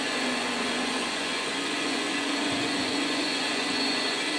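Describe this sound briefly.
Beaver 250 walk-behind floor scraper running steadily as its blade strips rubber-backed carpet from a concrete floor: a continuous machine drone with a wavering hum.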